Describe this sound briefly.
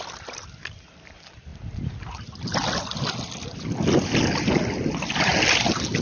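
Water splashing and sloshing as a person in waders moves and handles a trapped beaver in shallow water.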